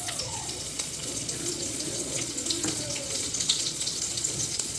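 Chopped green chillies and asafoetida sizzling and crackling in hot oil in a frying pan. A single sharp knock comes just before the end.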